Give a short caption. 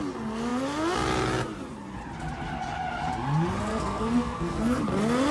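1.5JZ inline-six in a Nissan S14, heard from inside the car while drifting.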